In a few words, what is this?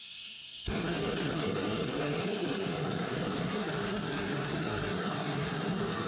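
camp stove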